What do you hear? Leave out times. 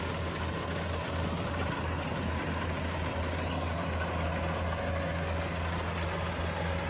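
Diesel engine and threshing works of a rice combine harvester running steadily at an even pitch as it cuts.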